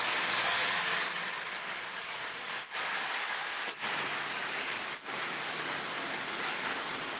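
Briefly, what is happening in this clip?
HB-E300 hybrid train moving along a station platform: a steady rushing noise of the train running, broken by several abrupt cuts.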